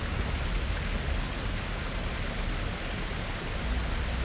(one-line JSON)
{"title": "Marin County, CA, USA - Fern Creek - Muir Woods", "date": "2016-01-12 14:40:00", "description": "Recorded with a pair of DPA 4060s and a Marantz PMD661", "latitude": "37.91", "longitude": "-122.58", "altitude": "150", "timezone": "America/Los_Angeles"}